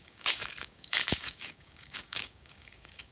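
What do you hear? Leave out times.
Hands squeezing, stretching and folding a lump of glossy pink slime, making irregular sticky pops and crackles with short quiet pauses between handfuls.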